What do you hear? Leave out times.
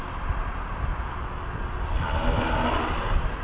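Blade 360 CFX electric RC helicopter's main rotor whooshing at low head speed.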